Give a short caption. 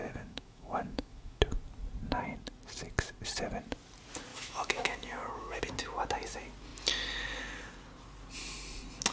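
A man whispering a series of numbers slowly, close to the microphone.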